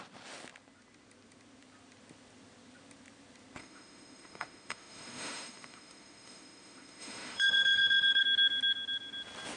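iPhone alarm tone previewing through the phone's small speaker: a loud, high, steady tone comes on suddenly about seven and a half seconds in and fades out near the end. Before it there is only a faint click and soft rustling.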